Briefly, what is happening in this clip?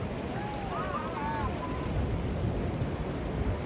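Shallow sea water washing over sand at the shoreline, a steady wash with low wind rumble on the microphone.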